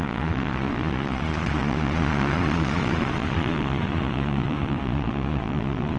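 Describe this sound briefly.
Steady rush of breaking surf and wind on the microphone, with a tractor engine running under it as it pushes a launch boat down the beach into the water.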